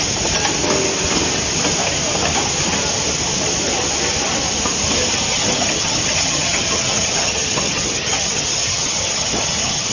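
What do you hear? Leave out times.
Automatic pneumatic cabinet-hinge assembly machines running: a steady high hiss over a dense, continuous clatter of small clicks and ticks from the moving parts.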